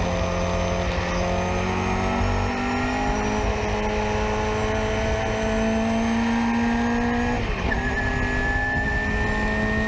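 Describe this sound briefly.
Nissan Sentra race car's engine heard from inside the cabin under hard acceleration. Its pitch climbs and drops sharply at each upshift.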